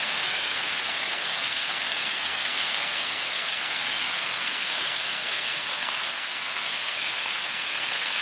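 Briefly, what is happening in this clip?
Small waterfall.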